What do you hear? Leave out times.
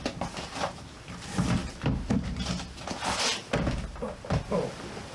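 LP record jackets being handled and sorted: irregular cardboard slides, rustles and light taps as the next album is picked out.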